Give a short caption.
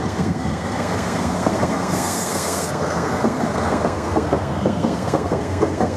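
Diesel freight train, a DD51 leading a pair of DF200 locomotives, running through a station while slowing: first the locomotives' engine drone as they pass.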